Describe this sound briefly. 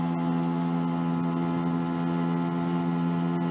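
Small boat motor running at a steady speed and even pitch, with a haze of water and wind noise over it.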